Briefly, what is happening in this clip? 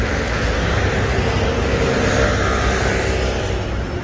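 City street traffic with a steady low engine rumble.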